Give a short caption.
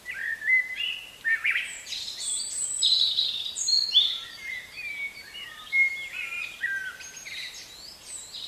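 Several birds chirping and singing in overlapping bouts.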